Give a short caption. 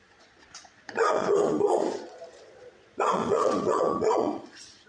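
Dog barking in three loud bouts.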